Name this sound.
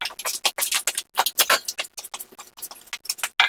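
engine hoist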